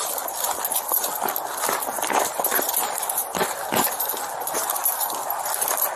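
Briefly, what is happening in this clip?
An officer's footsteps on snow and pavement, picked up close by a body-worn camera's microphone along with the rustle of clothing and gear. A few sharper knocks stand out.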